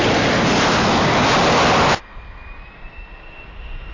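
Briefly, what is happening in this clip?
F-35A fighter's single turbofan engine on approach with gear down: a high whine that drifts lower in pitch over a jet roar that grows louder as it nears.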